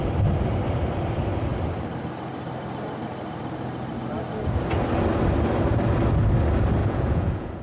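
Outdoor car ambience: a steady low rumble of cars with indistinct voices, a sharp click about five seconds in, then the rumble grows louder before fading out at the end.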